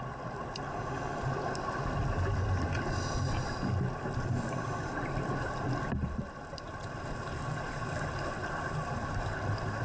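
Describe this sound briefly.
Scuba diver breathing through a regulator underwater: exhaled bubbles rumbling and gurgling.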